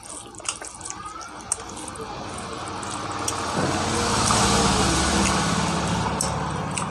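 A motor vehicle passing by: engine rumble and road noise swell to a peak about four to six seconds in, then fade away.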